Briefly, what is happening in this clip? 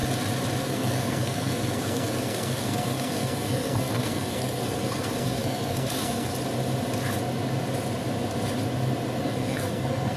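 Chicken and broccoli stir-fry sizzling steadily in a wok as it is stirred, over a steady low hum. Scattered clicks of the utensils against the pan.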